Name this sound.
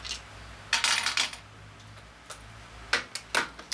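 power drill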